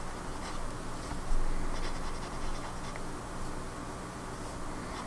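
Broad-nibbed Lamy Safari fountain pen writing on paper: the quiet, continuous scratch of the nib forming words, with a brief low thump about one and a half seconds in.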